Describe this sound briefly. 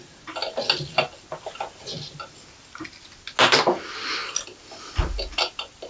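Handling noise at a workbench: scattered clicks and knocks as a small bench vise is adjusted and a soldering iron and wires are handled.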